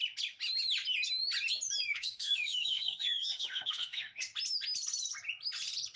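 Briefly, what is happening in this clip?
Oriental magpie-robins singing.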